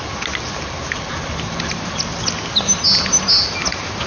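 Hoofbeats of a ridden Quarter Horse/Paint cross on grass: scattered soft thuds and clicks. A bird chirps twice about three seconds in.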